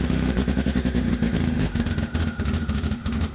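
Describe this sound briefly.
Turbocharged Honda four-cylinder engines idling with locked VTEC, the high-lift cam profile engaged even at idle. The first engine runs with a steady, loud idle.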